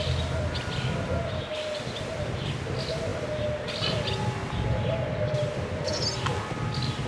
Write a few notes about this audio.
Aufgenommen an einem Sommerabend. Der Klang des Schnaubens, Atmens und Laufen eines Pferdes auf einer Pferdekoppel nahe der Hauptstraße. Im Hintergrund die abendlichen Kirchglocken und die Vorbeifahrt eines Busses. Recorded on a summer evening. The sound of a horse breathing and running in a paddock close to the town's main street. In the background a church bell and a bus passing by.